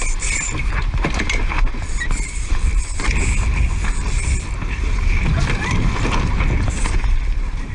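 Water splashing and slapping against a Laser dinghy's hull as it sails through choppy water, with wind buffeting the boat-mounted camera's microphone as a constant low rumble.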